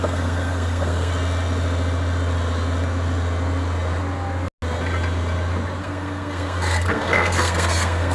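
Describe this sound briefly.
Crawler excavator's diesel engine running with a steady low drone as it digs and dumps rubble.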